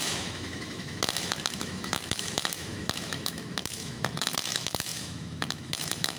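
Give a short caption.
Ground firework burning on concrete, crackling continuously with a dense, irregular run of small sharp pops and fizzing sparks.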